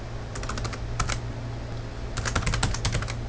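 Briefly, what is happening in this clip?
Computer keyboard typing in short bursts of keystrokes with brief pauses between them, over a low steady hum.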